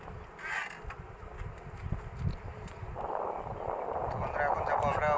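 Wind buffeting the microphone throughout, with a man's voice in the second half.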